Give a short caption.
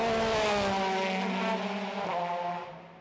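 GT race car engines at racing speed, their pitch climbing and dropping with the gear changes as cars come through a corner one after another.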